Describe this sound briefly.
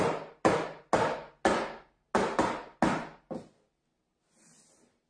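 Metal cake pans full of batter being banged repeatedly on a wooden countertop to knock the air bubbles out.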